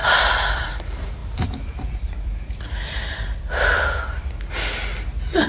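A woman breathing hard in pain while trying to swallow pills: a few heavy, gasping breaths a second or two apart. Near the end there is a short vocal sound falling in pitch.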